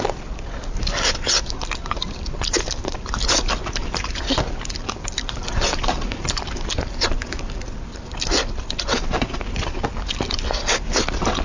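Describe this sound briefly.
Close-miked eating of cooked shrimp: crunchy bites and chewing.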